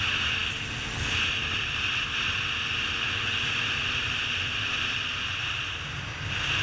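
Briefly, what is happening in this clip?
KTM dirt bike engine running under way on gravel, its pitch rising and falling with the throttle and easing off briefly a few times. Heavy wind rush on the helmet-mounted microphone.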